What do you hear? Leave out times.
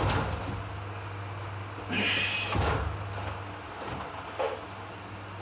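A few knocks and thumps like a door or panel being moved or shut.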